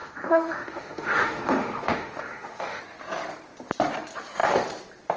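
French bulldog going at a piece of cardboard box held out by hand: scattered scrapes and rustles of cardboard mixed with the dog's own noises. A single sharp snap comes about three and a half seconds in.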